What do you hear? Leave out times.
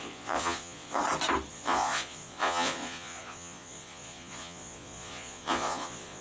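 Perforated metal spoon stirring thick carrot halwa in a stainless steel pan, with many irregular scrapes and knocks of metal on metal.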